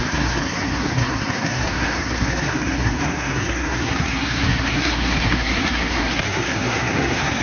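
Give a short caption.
Small fountain jets splashing into a stone basin with a steady hiss, over a constant low hum.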